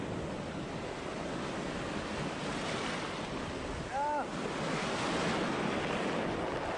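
Sea surf washing and breaking over a pebble shore, with wind on the microphone and water splashing as a man wades through the shallows. A brief call that rises and falls comes about halfway through.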